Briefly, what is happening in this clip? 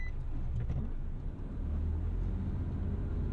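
Heavy rigid truck's diesel engine running at low speed while it manoeuvres.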